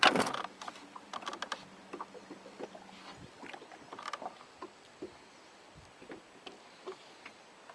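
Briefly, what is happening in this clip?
Loud knocks and clatter of gear being handled in a small fishing boat.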